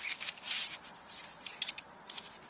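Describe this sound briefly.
Cut lengths of 12 mm aluminium tube clinking against one another as they are gathered and bundled in the hands.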